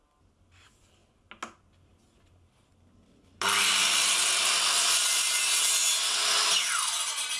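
Circular saw with a 165 mm blade crosscutting a short piece of wood, starting suddenly a little past halfway after a quiet stretch with one small click. Near the end the pitch falls as the blade spins down.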